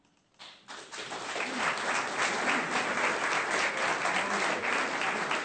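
The last held chord of a male choir dies away, and about half a second in, audience applause breaks out, swells quickly and carries on steadily.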